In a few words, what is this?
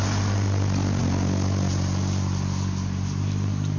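engine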